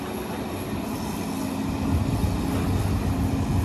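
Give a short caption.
Diesel engines of heavy construction machinery working, a dense steady mechanical noise. It grows louder.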